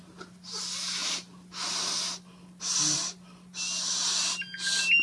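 A person breathing out onto a multigas detector's sensor inlet, about five breaths roughly a second apart, their low-oxygen breath pulling the oxygen reading down toward alarm. Near the end the MSA Altair 4X starts its low-oxygen alarm beeping.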